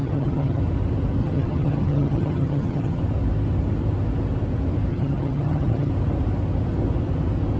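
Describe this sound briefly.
Intercity bus cruising at motorway speed, heard from inside the cab: a steady engine drone with a constant low hum, mixed with tyre and road noise, unchanging throughout.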